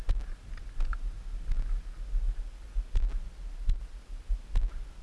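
Wind buffeting the camera microphone as a steady low rumble, with irregular dull knocks about once a second.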